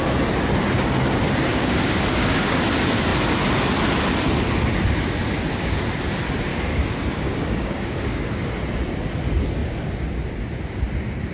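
A car's tyre noise on the road as it passes and fades away, the hiss dropping off about halfway through, with wind buffeting the microphone.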